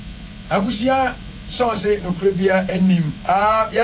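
A steady electrical mains hum on the studio audio, with a man's voice in short, unclear phrases over it.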